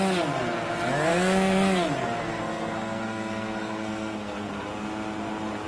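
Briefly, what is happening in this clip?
Small model-aircraft engines running.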